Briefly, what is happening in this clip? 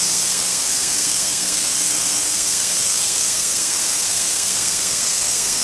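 Shop-built wide-cut bandsaw mill running, its blade sawing through an elm log: a steady hissing whir over a faint electric-motor hum.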